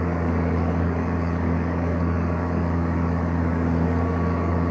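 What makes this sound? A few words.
tractor engine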